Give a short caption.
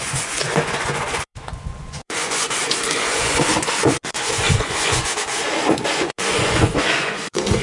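A scrub sponge rubbing back and forth on a hard surface, a steady scratchy scrubbing broken by short cuts.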